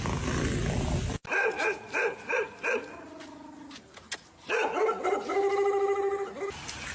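A dog barking: five quick barks, about three a second, then after a short pause a longer run of barks. Before the barking, a steady low rumble cuts off abruptly about a second in.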